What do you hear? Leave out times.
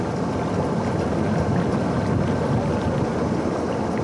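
Steady outdoor rush of wind and water at a small-boat harbor, with a faint high tone held throughout.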